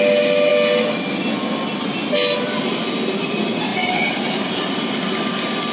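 Steady road traffic noise, with a horn honking for about a second near the start and briefly again about two seconds in.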